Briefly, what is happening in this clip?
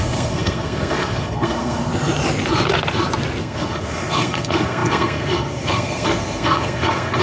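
Metal clanks, knocks and scraping as a tractor's dual rear wheel rim is worked against the hub to line up its bolt holes.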